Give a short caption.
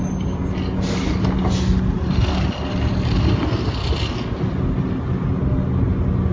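Garbage truck's diesel engine running steadily as the truck pulls away down the street.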